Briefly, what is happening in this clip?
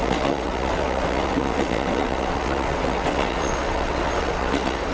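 KiHa 220 single-car diesel railcar running along the track, heard from the driver's cab: a steady diesel engine drone over wheel-on-rail noise.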